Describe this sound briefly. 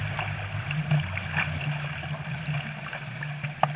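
Wake water churning and splashing under a towed boat, over the steady low drone of a boat engine.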